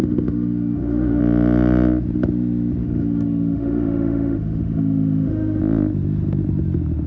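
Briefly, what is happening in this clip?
2017 KTM Duke 125's single-cylinder four-stroke engine through an Akrapovic exhaust with a decat link pipe, accelerating hard up through the gears.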